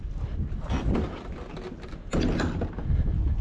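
A white vinyl fence gate being handled and pulled shut: a light knock about a second in, then a louder rattling clatter of the gate and its latch a little past halfway.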